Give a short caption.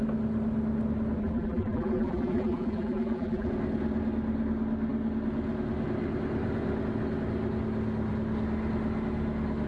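Fishing boat's engine running steadily under way, a constant hum with water and wind noise from the moving hull.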